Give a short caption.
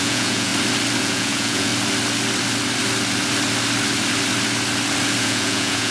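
Avro Lancaster NX611's four Rolls-Royce Merlin V12 piston engines running together on the ground, propellers turning, with a loud, even, unchanging engine note.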